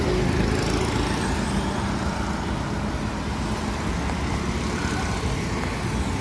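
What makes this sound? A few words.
motorcycle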